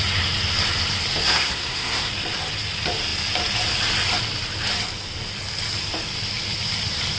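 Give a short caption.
Stuffed squid frying in masala in a non-stick pan: a steady sizzle. A wooden spatula scrapes and stirs through it several times.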